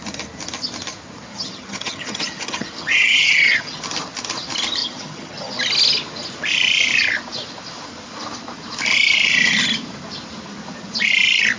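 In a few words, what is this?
spoonbill chick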